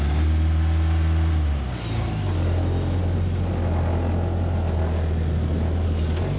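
Suzuki Samurai 4x4's engine running while driving, a steady low engine note that drops and changes pitch about two seconds in and again about six and a half seconds in, with a steady hiss over it.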